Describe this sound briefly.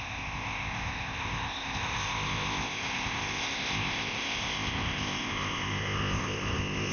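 John Deere 440A log skidder's diesel engine running as the machine drives closer, growing steadily louder.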